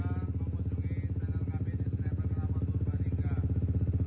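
Yamaha XMAX 250's single-cylinder four-stroke engine idling steadily through a Sniper aftermarket exhaust (full-stainless silencer with blue slip-on pipe), giving a deep bass note with an even, rapid pulse.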